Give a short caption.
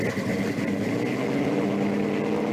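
A car engine running, with a steady high whine over it.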